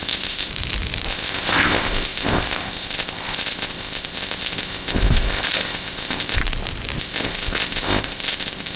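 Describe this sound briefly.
Freshly lit campfire of birch bark and dry spruce twigs crackling as it catches, with frequent small sharp pops over a low hiss. A few louder thuds come now and then.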